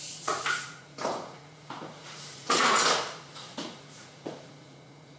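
Light knocks and scrapes of a cake board and a clear plastic dowel being handled on top of a cake, with one louder scraping rustle about two and a half seconds in.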